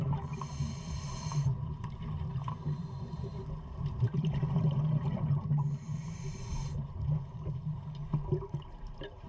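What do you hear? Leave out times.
Scuba diver breathing through a regulator underwater.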